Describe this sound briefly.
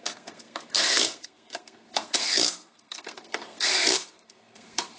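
Cordless power tool run in several short bursts on a truck's wheel nuts, spinning them on and tightening them.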